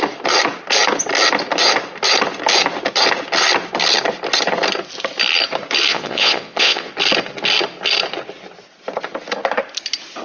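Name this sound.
ratchet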